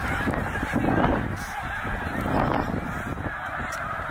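A huge flock of snow geese calling all at once: a dense, unbroken chorus of honks.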